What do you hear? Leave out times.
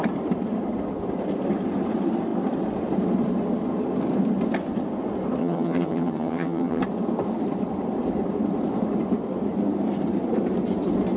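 Steady rumble of a ridable miniature train's cars rolling along the track, with sharp clicks now and then.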